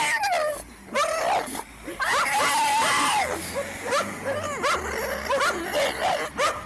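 A small black-and-white dog howling in a string of wavering notes that rise and fall in pitch.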